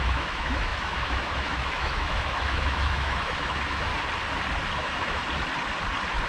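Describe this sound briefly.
A stream flowing: a steady, even rush of water.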